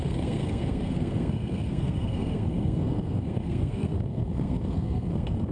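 Steady, loud rush of wind across the microphone during low paramotor flight, mostly deep in pitch, easing slightly near the end.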